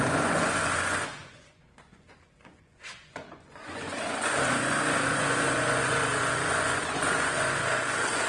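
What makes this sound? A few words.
jigsaw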